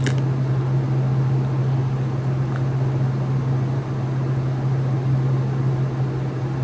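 Steady low hum under an even hiss, with one brief click about a third of half a second in.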